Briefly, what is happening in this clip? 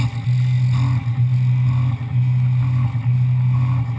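Tormach 1100M CNC mill cutting under flood coolant: a steady low hum from the machine, with coolant spraying.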